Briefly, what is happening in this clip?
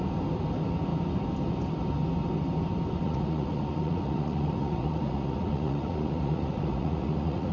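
Airliner cabin noise.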